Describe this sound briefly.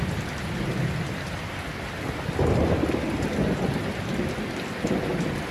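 Heavy rain falling steadily, with rolls of thunder.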